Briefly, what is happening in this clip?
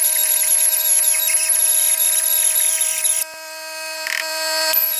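Power drill running at a steady speed, drilling out the rivets in a car door's inner metal panel.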